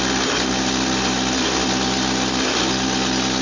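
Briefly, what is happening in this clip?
Comer 50cc two-stroke kart engine idling steadily at a standstill, an even, unchanging note with no revving.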